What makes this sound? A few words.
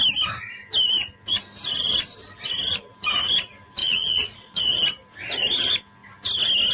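budgerigar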